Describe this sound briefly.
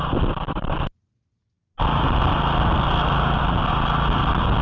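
Small single-cylinder petrol engine of an Oka walk-behind tractor (motoblock) running steadily under load while it cultivates loose soil.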